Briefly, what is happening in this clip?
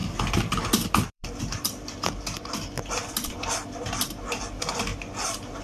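Fast continuous typing on a computer keyboard: a quick, uneven stream of key clicks.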